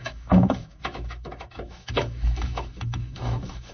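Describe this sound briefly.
Long Phillips screwdriver turning a screw out of a plastic tractor-cab trim panel: scattered clicks and scraping of the tip in the screw head, with a few sharper knocks. A low steady hum runs underneath.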